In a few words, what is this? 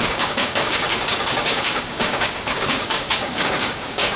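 paintbrush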